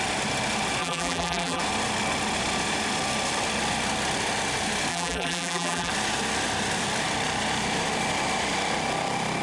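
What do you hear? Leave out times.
Air ambulance helicopter, an MD 902 Explorer, running on the ground with its main rotor turning: a steady turbine whine over rotor noise.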